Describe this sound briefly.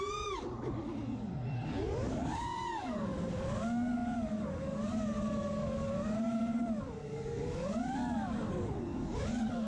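FPV racing quadcopter's four brushless motors (T-Motor F40 II, 2600kv, on KISS ESCs) whining in flight, the pitch swinging up and down with the throttle.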